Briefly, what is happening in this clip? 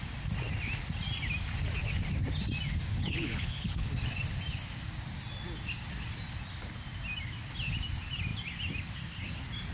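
Insects chirping steadily, one high thin whine with a faster pulsing trill above it, with scattered short chirps and a low rumble underneath.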